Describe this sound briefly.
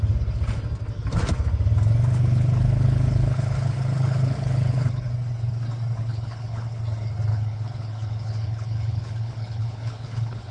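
Small motorcycle engine running steadily as it pulls a passenger sidecar along a road, its low drone shifting with the throttle.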